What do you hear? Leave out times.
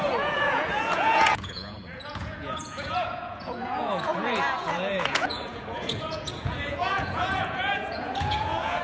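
Live basketball game sound in a gymnasium: a ball bouncing on the hardwood court with scattered sharp knocks, under a steady mix of players' and spectators' voices.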